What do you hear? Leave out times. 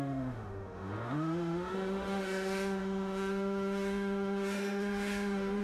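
Rotax Max 125 cc two-stroke kart engine heard onboard at full throttle, holding a steady high pitch on the straights.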